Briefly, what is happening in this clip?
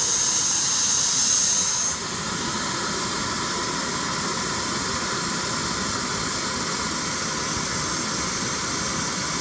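JetCat P160 model gas-turbine engine idling on the ground, with a steady rushing sound and a high whine.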